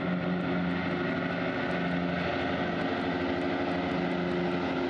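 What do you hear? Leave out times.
Martin Mars flying boat's four Wright R-3350 radial piston engines and propellers droning steadily at power as it skims the lake surface, scooping water into its tanks.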